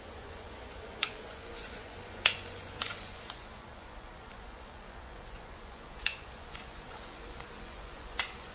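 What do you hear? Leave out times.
Handling noise from a night vision monocular and its USB charging cable.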